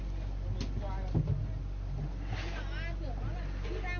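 A fishing boat's motor runs with a steady low hum, under bits of talk among the crew. A few short knocks sound over it, the loudest about one and a half seconds in.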